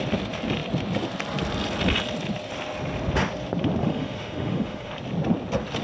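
Wind buffeting a handheld camera's microphone, an uneven crackling rush with a few sharp clicks, the clearest about three seconds in.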